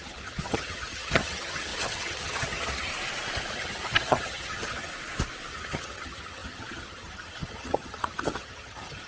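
A small mountain stream trickling steadily, with irregular sharp footsteps on a stony trail.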